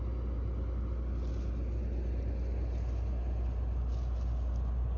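Combine harvester's engine running steadily with a constant low hum.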